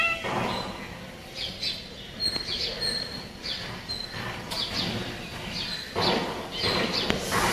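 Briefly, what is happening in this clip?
Small birds chirping repeatedly, with scattered knocks and scuffling noises.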